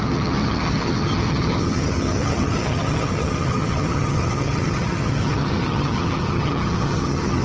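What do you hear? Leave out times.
Tractor-driven multicrop thresher running steadily under load while threshing mustard.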